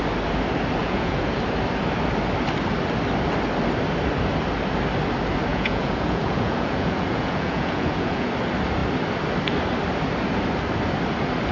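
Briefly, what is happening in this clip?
Water rushing steadily over a concrete spillway weir and churning in the outflow below, a constant even rush.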